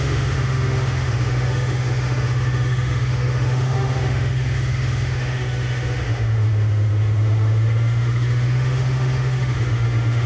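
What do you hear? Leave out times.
Snowmobile engine running at low speed while pulling children on tubes.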